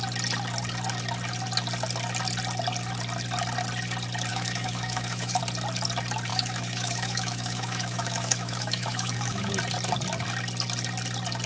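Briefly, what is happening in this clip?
Aquarium filter running: water trickling and splashing steadily over a low, steady electric hum.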